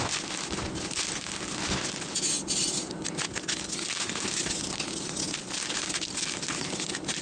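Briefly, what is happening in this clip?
Blocks of gym chalk being crushed and crumbled in the hands: a dense crunching made of many small, sharp cracks as the chalk breaks into chunks and powder.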